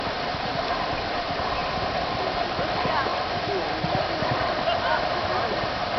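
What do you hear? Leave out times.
Hoofbeats of a horse cantering on the sand footing of a show arena, with a steady background din.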